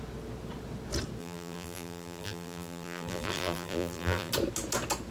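Person tasting sauce off a spoon: after a quiet start, a quick run of wet lip smacks and mouth clicks begins about three and a half seconds in.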